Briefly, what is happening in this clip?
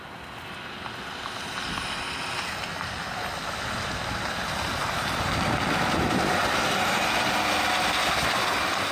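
British Army Pinzgauer 6x6 utility vehicle driving past on a wet gravel track.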